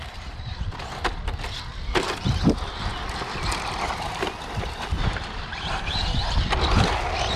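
A Tamiya XV-02 Pro 1/10 electric RC rally car running over a dirt track, its brushless motor whining faintly as its tyres scrabble on loose dirt, with a few short knocks. A steady low rumble runs underneath.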